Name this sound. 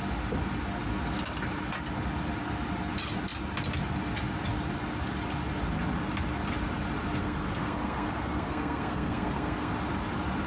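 background noise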